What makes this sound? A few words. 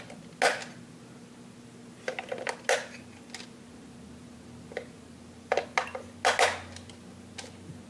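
handling noise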